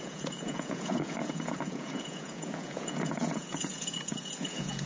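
Footsteps crunching through dry brush and grass: an uneven run of crackles and twig snaps.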